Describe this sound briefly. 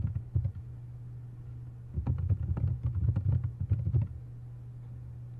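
Typing on a computer keyboard: two quick runs of keystroke clicks.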